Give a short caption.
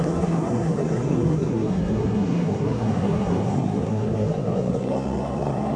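Mini bike engine running hard in a race, its pitch climbing and dropping again and again as the throttle opens and closes.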